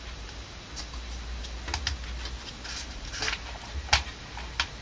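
A few scattered light clicks and taps as hands handle a 1:8 RC car's plastic chassis, over a faint low hum.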